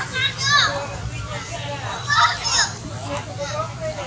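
Macaques giving a run of high-pitched calls that glide up and down, loudest about two and a half seconds in, over a steady low hum.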